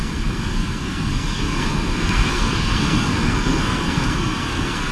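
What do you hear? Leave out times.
Ocean surf washing up the beach, with a steady rumble of wind on the microphone.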